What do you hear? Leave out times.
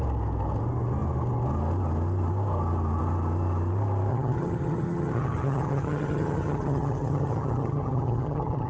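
Dirt late model race car's V8 engine heard from inside the cockpit while lapping a dirt oval.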